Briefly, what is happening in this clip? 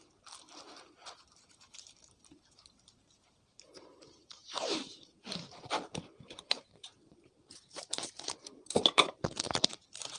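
Thin plastic bag crinkling as it is handled.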